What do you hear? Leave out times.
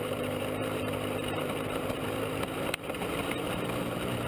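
Onboard go-kart engine running hard around a dirt oval.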